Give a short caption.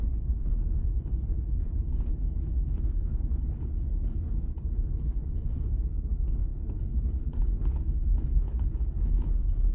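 Cabin of a small electric minibus driving over cobblestones: a steady low rumble from the tyres on the stone paving, with frequent small rattles and creaks from the bus interior.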